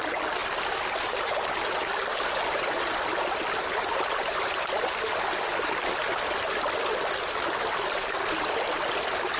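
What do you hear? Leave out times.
Running water of a natural stream: a steady, unbroken babbling rush, with fine splashing detail and little deep rumble.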